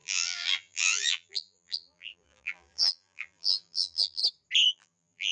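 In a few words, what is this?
shrike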